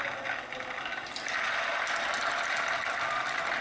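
Green pea and semolina tikkis shallow-frying in hot oil in a frying pan, a faint sizzle. The sizzle grows louder about one and a half seconds in, as a second tikki goes into the oil.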